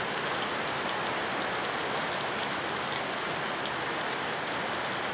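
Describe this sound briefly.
Very heavy rain pouring down steadily onto a concrete yard, an even, loud hiss of rain that neither builds nor eases.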